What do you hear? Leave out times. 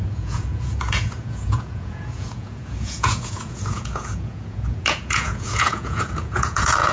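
Clear plastic blister packaging crackling and clicking as it is handled and pried open.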